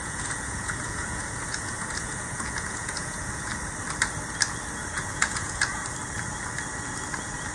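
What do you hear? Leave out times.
HO-scale model diesel locomotive and caboose rolling along the track, the wheels ticking irregularly over rail joints and points.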